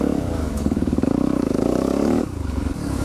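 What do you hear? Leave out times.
Dirt bike engine running close by, its revs rising and falling with the throttle.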